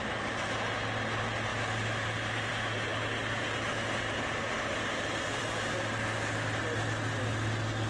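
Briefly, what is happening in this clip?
A Boeing 777-300's twin jet engines running at taxi power as the airliner rolls past.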